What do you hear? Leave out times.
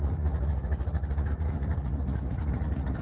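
Plymouth Satellite's 440 big-block V8 running steadily with a deep rumble.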